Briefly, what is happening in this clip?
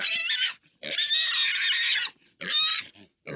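A fast run of short pitched animal calls.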